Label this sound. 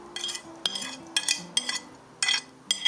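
spoon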